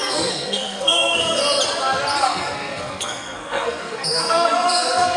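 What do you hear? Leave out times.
Indoor volleyball play in a large echoing gym: the ball being struck, sneakers squeaking on the hardwood court, and players and spectators calling and shouting.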